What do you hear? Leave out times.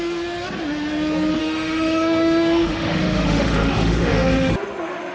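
A racing sports prototype's engine at high revs passes with its pitch falling and fades away.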